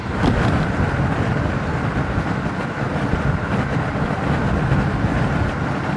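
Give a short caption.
Intercity passenger train running at speed, heard inside the carriage: a steady rush of wheels on rails.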